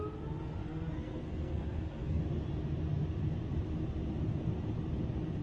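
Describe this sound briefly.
Streetcar running, heard from inside the car: a steady low rumble.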